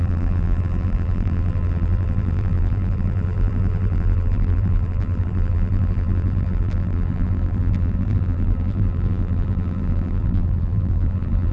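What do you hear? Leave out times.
A 1997 Ford F-350's 7.3-litre Power Stroke turbo-diesel V8, heard from inside the cab while the truck is driven at road speed. It makes a steady low drone.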